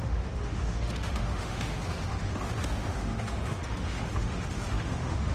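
Wind rumbling on the microphone over a steady outdoor hiss, with faint scattered ticks.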